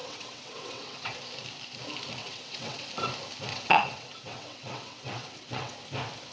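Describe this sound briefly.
Onions, green chillies and spices frying in oil in a non-stick pan, with a low sizzle and spoon sounds against the pan.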